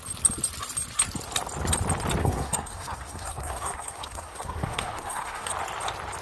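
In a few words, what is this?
dog footsteps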